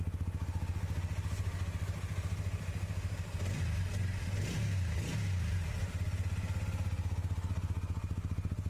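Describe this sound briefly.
TVS Apache RTR 200 4V's single-cylinder, four-valve 200 cc engine running through its stock twin-outlet muffler, idling with several short throttle blips.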